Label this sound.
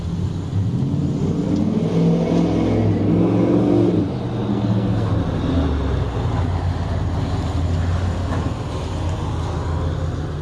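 pickup truck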